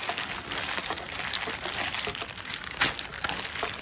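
Plastic zip-top bag crinkling and rustling as it is squished and kneaded by hand to work purple paint over the bow-tie pasta inside, with scattered small clicks and one sharper crackle about three seconds in.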